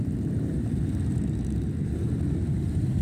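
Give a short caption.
A stream of motorcycles riding out one after another: a dense, steady low rumble of many engines running together.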